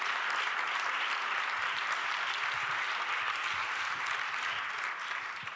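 Audience in a large lecture hall applauding, a dense steady clapping that dies away near the end.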